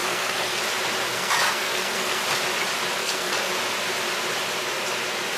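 Steady rushing kitchen background noise, with a few soft squelches as hands mix marinated chicken pieces in a stainless steel tray.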